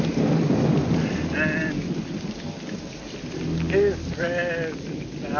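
Rain falling steadily, with a man's quavering voice singing drawn-out hymn notes about a second in and again near the end.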